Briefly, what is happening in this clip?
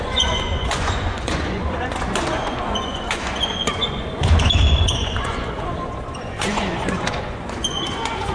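Badminton hall sounds: sharp clicks of rackets hitting shuttlecocks and short squeaks of shoes on the wooden court floor, scattered irregularly, with people talking in the background.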